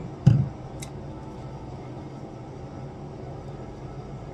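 A plastic mousse pump bottle is set down on a counter with a thump about half a second in, followed by a sharp click, over a steady low hum.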